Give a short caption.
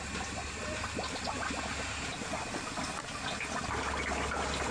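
Whole battered chickens lowered into hot oil in a cast-iron cauldron (gamasot), the oil bubbling and sizzling.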